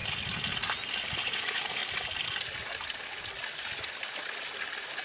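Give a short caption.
A small stream running over rocks.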